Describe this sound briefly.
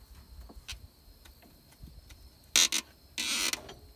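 Pliers levered on a pry bar twisting a PCV valve in its rubber grommet in the valve cover: small creaks and clicks of metal tool on rubber and plastic.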